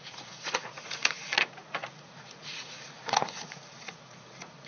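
Pages of a thick paper catalog being handled and turned: crisp paper rustling with a few short ticks, the loudest rustle about three and a half seconds in.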